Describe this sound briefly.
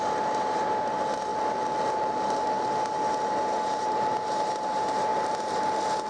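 MIG/MAG welding arc from a 500-amp semiautomatic welder, run at high current on thick steel, crackling and sizzling steadily as the bead is laid.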